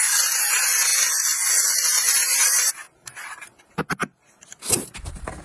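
Electric lint remover (fabric shaver) running over a knit sweater, a steady whirring hiss that cuts off about two and a half seconds in. A few sharp clicks and soft thumps of handling follow.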